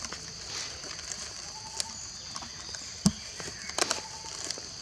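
Steady high-pitched drone of insects, with scattered clicks and rustles of a bag and plastic being handled and one sharper knock about three seconds in.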